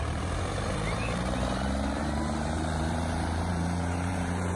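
Diesel tractor engines of a John Deere 5310 and a modified Hindustan 60 running at full throttle under heavy load as they pull against each other, the engine note rising slowly. The John Deere is blowing black smoke as it labours.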